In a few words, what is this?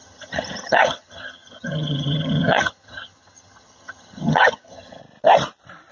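dog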